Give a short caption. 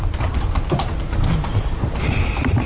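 A few scattered clicks and taps from a Chromebook's keys and trackpad, over a low rumble of room noise.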